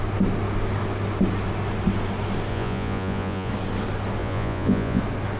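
Marker drawing on a whiteboard: a run of short, irregular scratchy strokes as a diagram is sketched, over a steady low hum.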